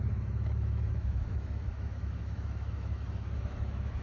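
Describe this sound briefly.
A 2013 Jeep Wrangler's 3.6-litre V6 idling: a steady low hum.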